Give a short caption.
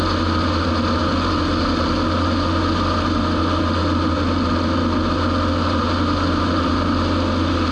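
Light aircraft's engine and propeller droning steadily, heard from inside the cabin: a strong low hum under an even rushing noise, unchanging throughout.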